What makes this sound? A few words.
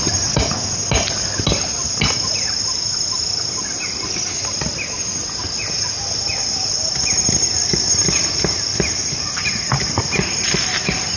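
insects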